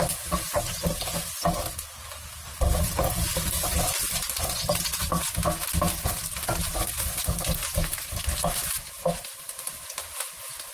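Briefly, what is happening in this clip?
Garlic, ginger and onion sizzling in hot oil in a nonstick wok while a spatula stirs them, tapping and clicking against the pan again and again.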